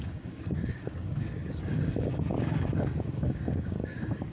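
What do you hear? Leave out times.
Riding noise from a bicycle on a concrete road, recorded on a handlebar-mounted camera: wind rushing over the microphone and tyre rumble, with a few sharp knocks and rattles from the bike.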